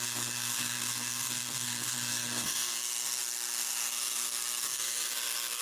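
A Dremel electric engraver buzzes steadily as its tip scratches a reference mark into the metal turbo housing. Its tone shifts slightly about two and a half seconds in, and it stops just before the end.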